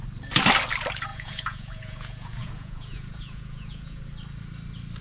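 A fish dropped into a large metal pot of water: one loud splash just under a second in, followed by a few smaller splashes.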